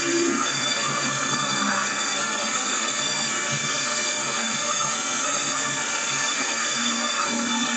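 Steady background hiss with several faint, steady high-pitched tones running through it, and no distinct event.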